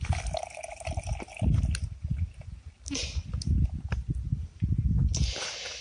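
Liquid spray solution pouring and dripping into a plastic knapsack sprayer tank through its mesh strainer, with a few light knocks of handling.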